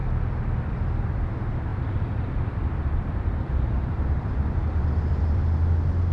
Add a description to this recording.
This was recorded at the corner of Cedar Creek Park at Ott st and Hamilton st. It was recorded at night with a Sony recorder.